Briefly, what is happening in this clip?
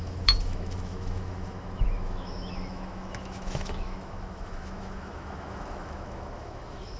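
Metal butchering tools clinking.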